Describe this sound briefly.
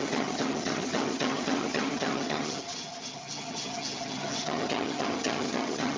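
100 lb Reiter air-powered forging hammer pounding a hot 1045 steel bar in fast runs of blows.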